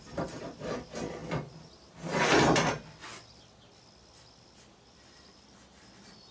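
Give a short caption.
Cardboard template being handled and fitted against plywood framing and the fiberglass hull: scattered knocks and rubs.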